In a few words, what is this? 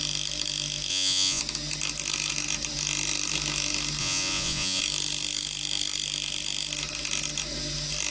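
bench grinder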